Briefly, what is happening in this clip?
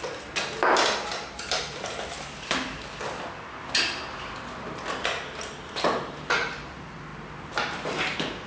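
Hard PVC pipe rollers and wooden frame pieces knocking and clattering as they are handled and fitted together, about fifteen irregular knocks.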